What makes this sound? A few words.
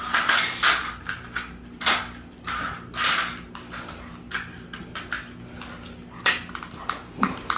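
slot car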